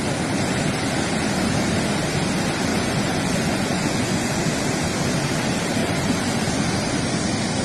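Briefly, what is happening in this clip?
Mudflow of water and debris rushing down the slope and across the road, a steady rushing noise with no let-up.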